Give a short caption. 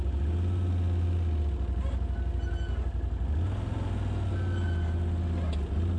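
ATV engine running under varying throttle as the quad is ridden up a rough dirt trail, heard from an onboard camera.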